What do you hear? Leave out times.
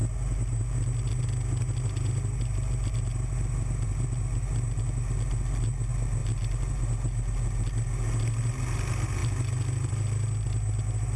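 Big Bear Choppers custom V-twin motorcycle running at road speed through a run of curves, a loud steady low engine drone mixed with wind rush on the onboard microphone.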